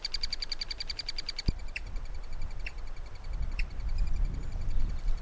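Woodpeckers calling from their nest hole in a dead pine: a rapid, steady, high-pitched chatter that turns fainter about two seconds in, followed by a few sharp single calls about a second apart. Wind rumbles on the microphone, with one thump just before the chatter fades.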